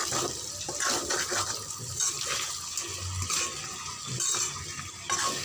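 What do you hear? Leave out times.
Pork and masala sizzling in an aluminium kadai while a metal ladle stirs and scrapes through it, with sharp clinks of the ladle against the pan.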